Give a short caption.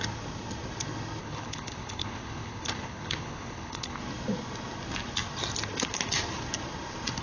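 Steel lock pick and tension wrench working the pins of a five-pin rim cylinder with a Yale keyway: light, irregular metallic clicks and scrapes as the pins are lifted and set one by one.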